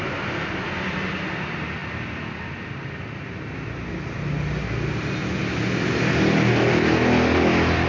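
A running engine or motor, a steady hum with a rushing noise, growing louder in the second half.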